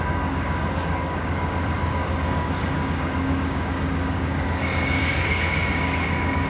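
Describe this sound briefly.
VIA Rail passenger train standing at the platform with its diesel locomotive idling: a steady low hum.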